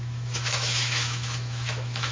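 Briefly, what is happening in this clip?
Sheet-metal oven floor panel handled and pressed into place by hand: scattered scrapes, rubs and light knocks, with a steady low hum underneath.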